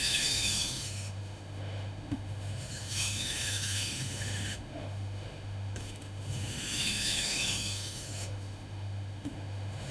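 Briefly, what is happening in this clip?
A VG10 steel nakiri blade drawn across a wet 800-grit whetstone.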